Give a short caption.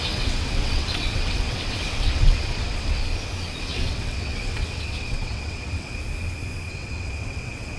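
A steady, high insect chorus drones on without a break.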